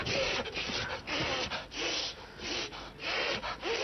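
A person gasping and breathing hard in short, irregular breaths.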